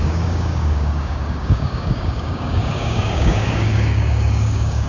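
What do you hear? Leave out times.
Road traffic: cars passing on the street, a low engine and tyre rumble that swells and fades with each car.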